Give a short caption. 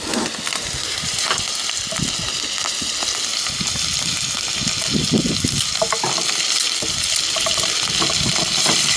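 Pieces of venison tenderloin sizzling in hot oil in a cast-iron skillet.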